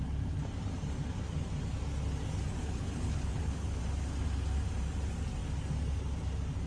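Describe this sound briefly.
MerCruiser 4.3 MPI V6 inboard boat engine running steadily, heard from the open engine compartment, a low rumble with a broad hiss over it.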